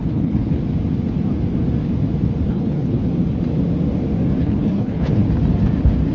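Steady low rumble of a Southwest Airlines Boeing 737 landing, heard from inside the cabin: jet engine noise and the rumble of the wheels on the runway.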